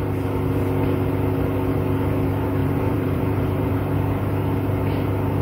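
Steady low machine hum with several fixed tones, unchanging throughout.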